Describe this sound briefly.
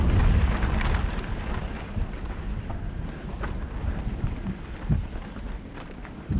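Mountain bike descending a dirt singletrack: wind buffets the microphone, tyres roll over the dirt, and the bike rattles with frequent sharp knocks over roots and bumps.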